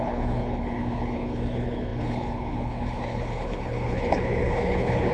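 Outdoor air-conditioner condenser units running: a steady compressor hum with fan noise, growing louder near the end, and one brief click about four seconds in.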